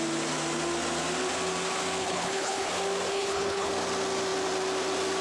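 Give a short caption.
Compact wheel loader's engine running at high revs while loading sawdust, with a steady whine.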